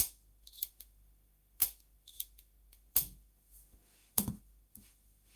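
Click mechanism of a titanium Tactile Turn pen being worked by hand: a string of short, sharp clicks at uneven spacing, roughly one a second, some coming in quick pairs.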